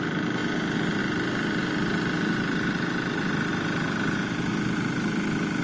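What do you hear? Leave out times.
Engine-driven flood pump running steadily at constant speed, a continuous, unchanging engine drone with a steady hum.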